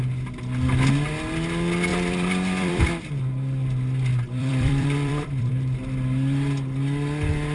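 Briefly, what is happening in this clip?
Car engine heard from inside the cabin, revving up and easing off as the car is driven hard on a dirt track.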